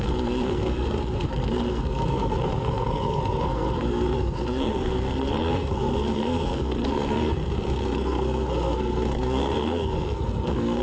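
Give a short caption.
Two-stroke engine of a Husqvarna TE125 dirt bike running hard, its revs rising and falling over and over as the throttle is worked and the gears change.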